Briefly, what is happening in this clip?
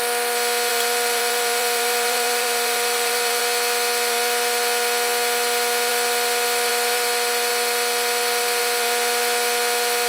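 Steady electrical hum made of several fixed pitches over a faint hiss, with no change in pitch or level.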